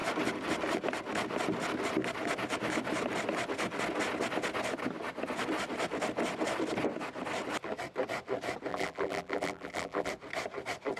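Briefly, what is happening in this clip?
Raw carrots being grated by hand on a stainless-steel box grater: a steady rasping scrape made of quick, repeated strokes.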